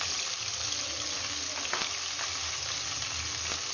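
Hot ghee sizzling and bubbling in a nonstick frying pan: a steady sizzle with a few sharp pops.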